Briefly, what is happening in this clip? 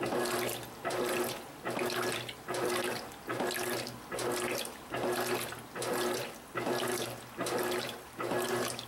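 Electrolux Silent Control 12 kg top-loading washing machine agitating a full load of bedding and towels at high water level.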